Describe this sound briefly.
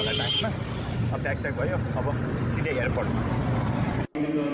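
Road noise and rumble from a moving open rickshaw.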